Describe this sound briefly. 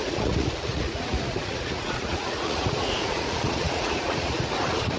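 Sea waves washing onto a sandy beach in a steady wash of surf, with wind buffeting the microphone in low rumbles.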